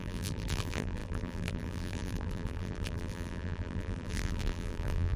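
2018 Mitsubishi Pajero Sport's 2.4-litre turbo-diesel idling, heard from inside the cabin as a steady low hum that swells slightly near the end. A few light clicks sound over it.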